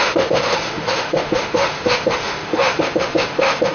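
Felt-tip marker pen writing on paper: a run of short scratchy pen strokes, about four a second.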